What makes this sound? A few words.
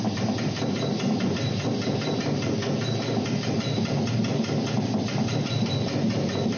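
spot welder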